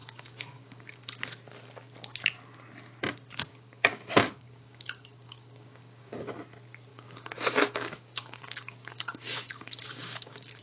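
Close-miked chewing and biting of ripe mango, with wet mouth sounds and scattered small clicks and knocks, over a steady low hum.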